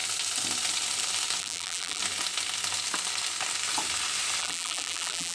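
Onion and capsicum sizzling in a kadai with a little coconut oil, with scattered crackles and light spatula clicks as sliced mushrooms are stirred in.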